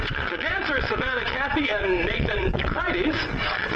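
An announcer speaking over the stadium loudspeakers, reading the band's introduction.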